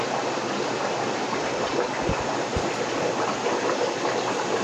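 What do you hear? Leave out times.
Steady rushing noise of water circulating through rows of aquarium tanks and their filtration plumbing.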